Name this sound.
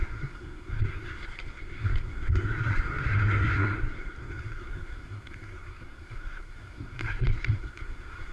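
skis on snow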